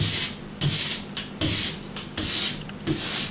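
Ink brayer rolled back and forth through printing ink on a glass inking slab: five hissing strokes, each about half a second long, roughly one every three-quarters of a second. The ink is being spread out evenly on the slab before it goes onto the block.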